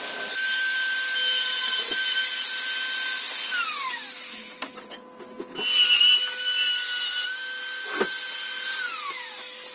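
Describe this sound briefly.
Bosch plunge router starting up and routing an arc through a wood panel on a circle-cutting jig: a steady motor whine under the cutting noise.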